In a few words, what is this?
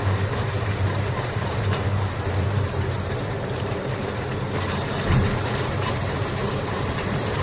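sizzling pan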